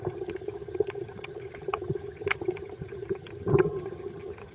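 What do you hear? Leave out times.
Underwater sound in shallow sea water: a steady low hum with many scattered sharp clicks and crackles, and a few louder knocks along the way.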